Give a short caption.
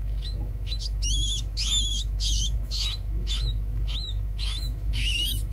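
Rats squeaking.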